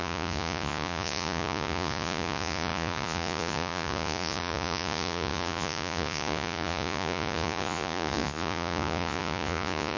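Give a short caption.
Steady rush of flowing stream water.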